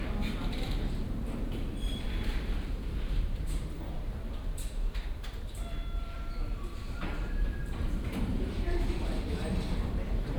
Weilburg hospital entrance area ambience
(Sony PCM D50, OKMII)
Weilburg, Germany